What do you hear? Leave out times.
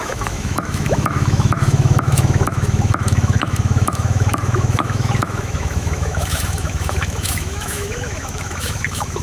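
Stone pestle pounding whole spices in a stone mortar.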